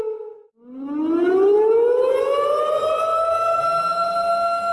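Tsunami warning siren of the civil-defence kind: its tone falls in pitch and dies away in the first second. After a brief gap it winds up again, rising in pitch and settling into a steady high tone about three seconds in.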